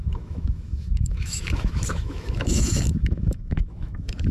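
Spinning reel whirring in short bursts, each about half a second long, while a hooked bonito is fought. A low rumble of wind and water runs underneath.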